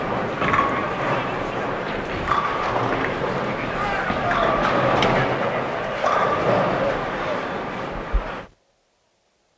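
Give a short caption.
Bowling-hall din during a tournament: steady crowd chatter with balls rolling and pins clattering on many lanes, plus occasional sharper crashes.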